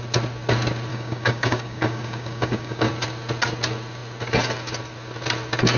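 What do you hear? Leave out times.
Scattered, irregular light clicks and taps of plastic laptop parts being handled by hand during disassembly, over a faint steady low hum.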